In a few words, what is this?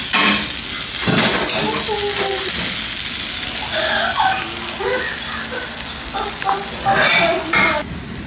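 waffle maker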